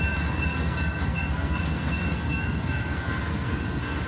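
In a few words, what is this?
freight train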